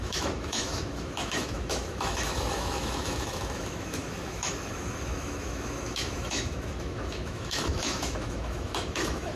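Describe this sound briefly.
Irregular sharp clicks and light metallic clinks, some with a faint high ring, in uneven clusters: hand work with tools and parts on a bicycle.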